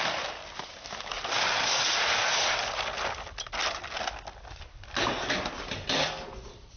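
Chicken feed poured from a paper feed bag into a galvanized metal trash can: a rushing hiss of feed hitting the metal, with rustling and scraping of the bag, and a sharp knock near the end.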